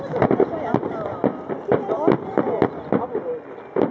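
Aerial firework shells bursting in a rapid run of sharp bangs, about two a second.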